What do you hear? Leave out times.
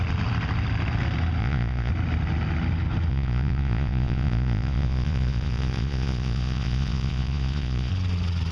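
Engines of lifted 4x4 pickup trucks running hard as they drive through a mud pit, the engine pitch rising and falling several times.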